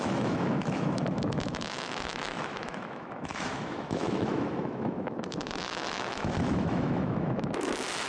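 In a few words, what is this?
fireworks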